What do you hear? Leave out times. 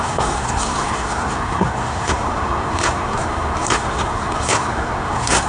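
Hand-forged steel herb chopper chopping parsley, its blade tapping sharply on the cutting board with each stroke.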